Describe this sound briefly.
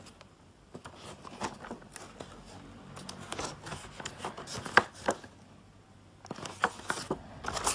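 Cardboard box and clear plastic packaging of a toy train being handled and opened by hand: irregular rustling, crinkling and scraping with a few sharp clicks, in spells separated by short pauses.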